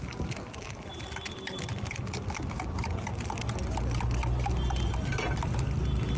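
A run of regular sharp knocks, about four a second, that clip-clop like hooves on a hard road, over a low rumble that grows louder about three and a half seconds in.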